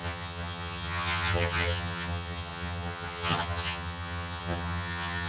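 Water splashing and trickling in a steel bowl as chicken gizzards are washed by hand, with a few sharp splashes and clicks.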